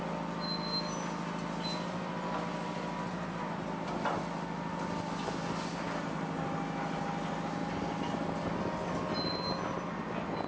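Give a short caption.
Heavy scrap-yard machinery, a grapple material handler at a metal shredder, running with a steady drone.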